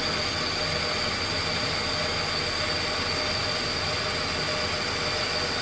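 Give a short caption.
EMS 7000SMZ2 vibrating microtome running in repeat sectioning mode, its blade head vibrating with a steady mechanical hum and a steady high whine.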